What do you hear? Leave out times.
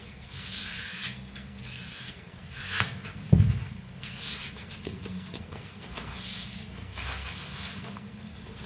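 Lining paper rustling and being scraped flat against the wall with a paper-hanging brush: a run of short brushing scrapes and crinkles.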